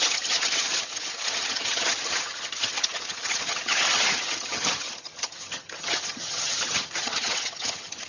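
Paper packing crumpling and crinkling as it is pulled off a box by hand: an uneven run of rustles and sharp crackles with short pauses.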